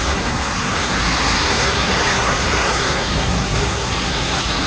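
Electric 1/10-scale RC rally cars running around a dirt track: a faint high motor whine that rises and falls over a steady outdoor background, with one sharp click just after the start.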